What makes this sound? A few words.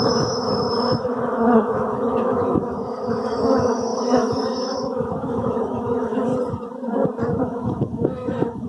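honeybees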